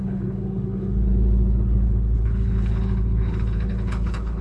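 Hitachi Zaxis 210W wheeled excavator's diesel engine and hydraulics working under load, heard from inside the cab: a steady low drone that grows louder about half a second in as the full bucket is lifted and swung. Over the second half comes a scatter of light clicks and rattles.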